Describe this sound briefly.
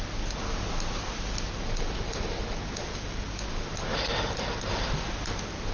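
Small curved scissors snipping at a clipped deer-hair fly head.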